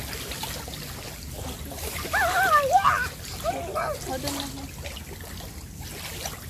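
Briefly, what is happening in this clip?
Children's voices calling and chattering on and off as they climb, over a steady low outdoor rumble of wind and water.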